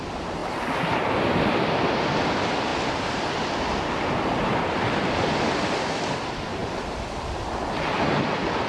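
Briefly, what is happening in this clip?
Wind on the microphone and the wash of sea water.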